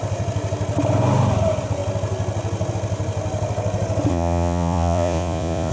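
Yamaha NMAX scooter's single-cylinder engine running with the CVT cover off, blipped twice, about a second in and again past four seconds, each rev falling back to idle as the exposed belt and pulleys spin. With the loose front pulley nut now tightened, it runs calm, without the abnormal CVT noise.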